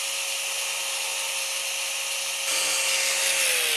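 DeWalt angle grinder with a cut-off wheel running with a steady high whine. About two-thirds of the way in it gets louder and harsher as it cuts a notch in an acrylic sheet. Near the end its pitch starts falling as the motor winds down.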